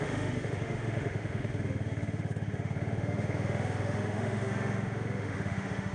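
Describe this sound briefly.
Motorcycle engine running under way.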